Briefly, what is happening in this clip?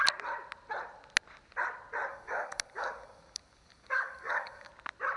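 Dogs barking repeatedly, about a dozen short barks in bunches of two to four, with a few sharp clicks in between.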